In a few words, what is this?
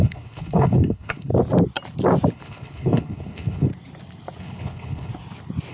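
footsteps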